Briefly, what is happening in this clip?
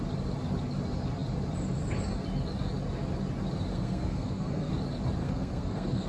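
Fowler diesel shunting locomotive under way, its engine running with a steady low hum, along with the rumble of its wheels on the rails.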